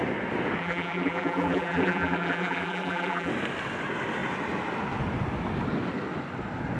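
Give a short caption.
Jet airliner engines heard from the ground as a plane passes: a continuous rushing engine noise with whining tones that slowly rise and fall.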